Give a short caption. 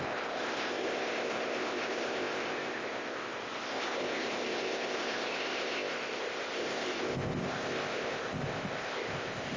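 Sea surf washing onto the beach.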